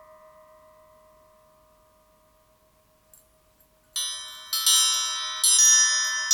Sound effects > Other
handbell with multiple tongues, gives off a delicate multe-layered sound
bell, chime, tingle, ring